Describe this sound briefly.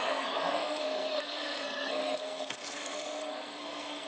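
RC4WD EarthDigger360 model excavator working: its Servonaut SMB sound module plays a running excavator engine through its speaker over the Jung hydraulic pump's motor whine.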